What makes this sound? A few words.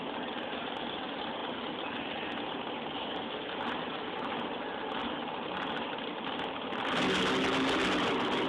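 monster truck engine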